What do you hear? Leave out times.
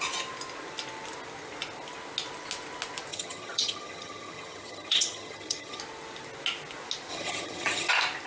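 A metal spoon clinking against a nonstick kadai while a lump of ghee crackles as it melts in the hot pan: scattered sharp clicks and small pops.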